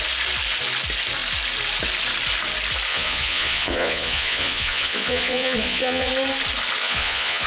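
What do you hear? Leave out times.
Yogurt-marinated chicken hitting hot oil in a kadai and sizzling steadily as it fries on high heat, stirred with a spatula.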